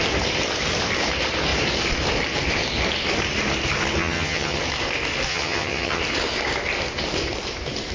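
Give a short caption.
Audience applauding.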